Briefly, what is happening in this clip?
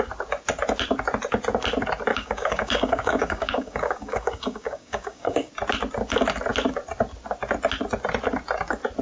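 Continuous typing on a Realforce 87U Topre keyboard, a rapid stream of keystrokes from its rubber-dome capacitive switches. The switches are lubed with Krytox 205g0 and the keycaps dampened with X-rings to silence them. The typing halts briefly a few times past the midpoint.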